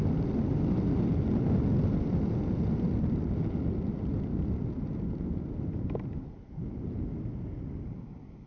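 Wind buffeting the microphone of a camera on a moving bicycle, a loud low rumble that eases off near the end as the bike slows.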